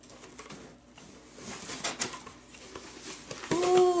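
Packaging rustling and crinkling as an opened parcel is unpacked, with a few sharper crackles about two seconds in. Near the end a woman's drawn-out 'ooh' is the loudest sound.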